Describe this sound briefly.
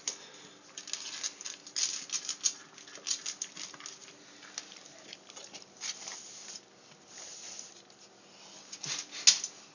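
A large dog eating dry kibble from a dish: irregular bursts of crunching and kibble clicking against the dish, with short pauses between mouthfuls.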